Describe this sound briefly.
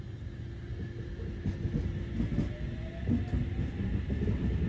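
Sydney Trains H set (OSCAR) double-deck electric train moving off past the platform.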